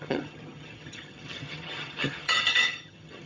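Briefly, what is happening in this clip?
Metal spoon and cutlery clinking and scraping against ceramic plates and serving dishes as food is dished out.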